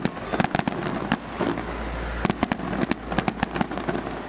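Aerial fireworks shells bursting in rapid clusters of sharp bangs over a low rumble. The bangs thin out near the end.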